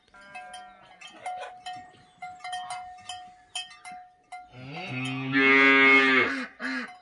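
Cow mooing: one long, loud, low moo starting about five seconds in, followed by a few shorter calls near the end. Scattered light clicks come earlier.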